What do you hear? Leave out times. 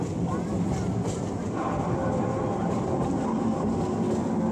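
Small ride-on train rolling along its narrow-gauge track, heard from aboard an open passenger coach: a steady rumble with repeated clicks from the wheels over the rails.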